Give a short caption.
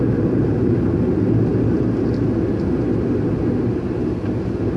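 Steady road and engine noise of a car cruising, heard inside its cabin: an even low rumble that holds level.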